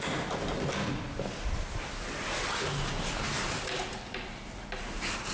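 Manual doors of a 1964 ASEA-Graham traction elevator being opened by hand: the metal inner car doors are pushed aside, then the hinged landing door swings open. Sharp clicks and knocks, with a stretch of rubbing, sliding metal in between.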